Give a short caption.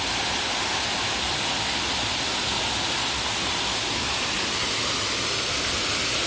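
Small waterfall pouring over a rock ledge into a pool: a steady, even rush of falling water.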